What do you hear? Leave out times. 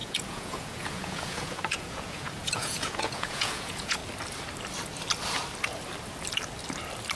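Close-miked eating of doenjang noodle soup.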